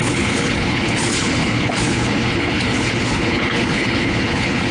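Pot of rice in tomato broth boiling on the stove, a steady rumbling bubble, with a couple of faint taps of a wooden spatula against the pot.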